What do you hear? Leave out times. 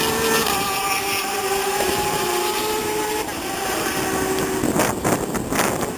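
Superbike racing motorcycle engines running at high revs as bikes lap the circuit, several engine notes heard at once with slow rises and falls in pitch.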